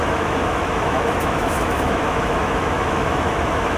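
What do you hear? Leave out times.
Steady airliner cabin noise at cruising altitude: an even rushing hum.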